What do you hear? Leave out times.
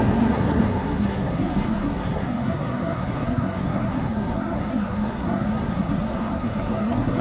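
Scania L94UB 6x2 city bus heard from inside: the diesel engine drones low and eases off.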